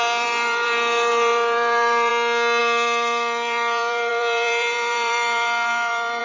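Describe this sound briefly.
ACA P-50 rotating outdoor warning siren sounding its steady alert tone, swelling and fading as the horn turns.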